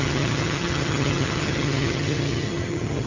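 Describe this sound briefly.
Pickup truck engine idling steadily with the hood open, running smoothly for now. The owner says it often runs poorly, and worse as it warms up, an intermittent fault he has been chasing through the throttle body and idle air control valve.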